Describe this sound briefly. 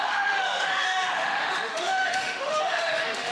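Floorball play in an echoing sports hall: players shouting and calling to each other, with frequent sharp clacks of sticks hitting the plastic ball and the floor.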